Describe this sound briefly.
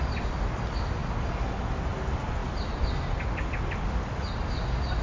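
Outdoor ambience of small birds chirping in short quick series, with one brief downward-sliding call, over a steady low rumble.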